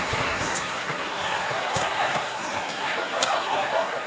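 Basketball being dribbled on a hardwood court, a few irregular knocks, under steady arena crowd noise.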